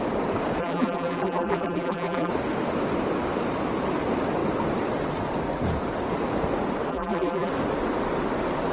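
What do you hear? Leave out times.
River water rushing steadily over boulders and shallow riffles, a constant even rush with no break.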